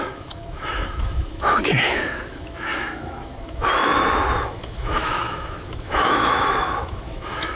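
A cyclist breathing hard while pedalling, a loud breath every second or so, some of them long exhalations.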